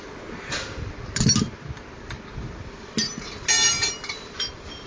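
Metal hand tools knocking and clinking on a car AC compressor's clutch: one heavy knock about one and a half seconds in, then a few sharper metallic clinks with a brief ringing note a little later.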